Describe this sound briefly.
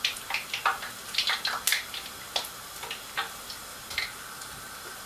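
Puff puff dough balls deep-frying in hot oil in a wok.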